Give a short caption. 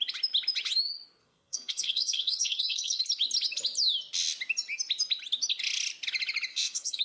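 European goldfinch singing.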